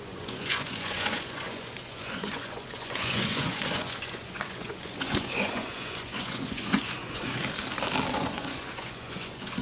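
Silicone spatula stirring and folding a thick, soft cheese mixture in a glass bowl: faint, irregular squishing and scraping with a few light clicks.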